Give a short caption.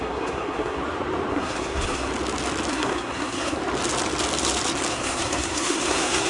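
Plastic mailer and clear poly wrapping crinkling and rustling in irregular bursts as hands open it and slide a backpack out.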